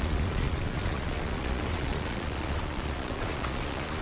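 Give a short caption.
Steady heavy rain falling on water and foliage, with a deep low rumble of thunder underneath and a couple of brief swells.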